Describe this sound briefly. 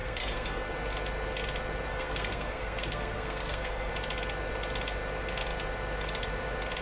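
Short runs of quick, light clicks from the controls being worked to scroll a logic analyzer's waveform display forward, over a steady electrical hum with a faint constant whine.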